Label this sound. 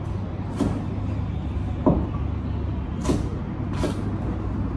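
knife chopping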